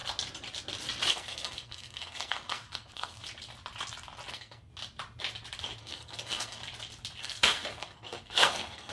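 Plastic wrapper of a trading-card pack crinkling and crackling as it is handled and torn open, with two louder crackles near the end.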